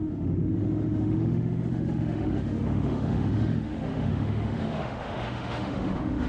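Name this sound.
pickup truck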